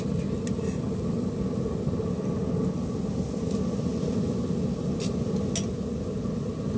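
Metal tongs clicking sharply against a pellet grill's grate a few times as raw chicken breasts are laid on, over a steady low hum.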